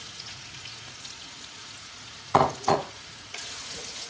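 Sliced onions sizzling in hot oil in a metal pot as they are stirred with a wooden spoon. Two sharp knocks about two and a half seconds in.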